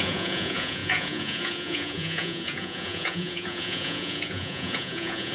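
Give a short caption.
Sugar snap peas and garlic sizzling in hot oil in a wok as they are stir-fried, with scattered clicks of a metal spatula against the pan.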